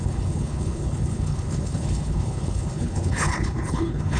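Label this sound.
spoon on pan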